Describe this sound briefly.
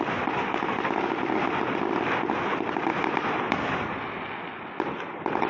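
Aerial fireworks shells bursting in a dense, continuous barrage of bangs and crackle.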